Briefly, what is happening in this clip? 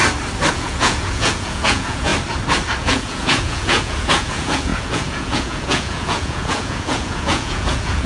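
Steam locomotive working along at speed.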